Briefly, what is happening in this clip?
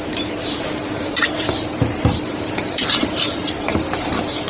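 A metal spoon stirring flour and water into a slurry in a glass bowl, with many quick clinks and scrapes against the glass, over a steady low hum.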